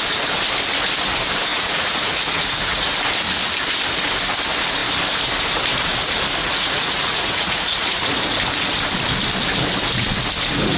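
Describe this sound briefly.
Heavy downpour falling on foliage, ground and standing water, a steady dense hiss.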